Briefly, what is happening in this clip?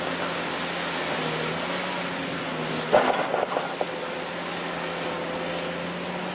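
Caterpillar 345C L long-reach excavator's diesel engine running steadily under hydraulic load as its demolition jaws chew into a concrete silo top.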